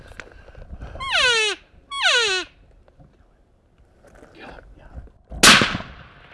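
Two short elk cow mews, each a nasal call sliding steeply down in pitch, then a few seconds later a single loud rifle shot with a short echoing tail.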